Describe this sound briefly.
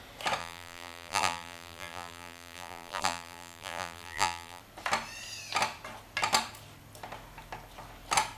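A wooden spatula knocking and scraping against a nonstick kadai while stirring a thick curry.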